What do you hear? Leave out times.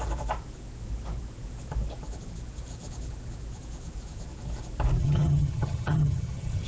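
Pen or marker scratching across paper in short strokes as a word is written.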